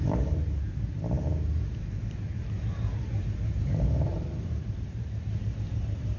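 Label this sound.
car engine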